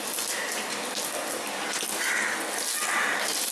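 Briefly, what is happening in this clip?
Wet squishing and soft clicks of cooked rice being mixed by hand on a steel plate, with the sounds of chewing.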